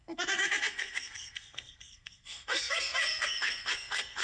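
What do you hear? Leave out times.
Laughter.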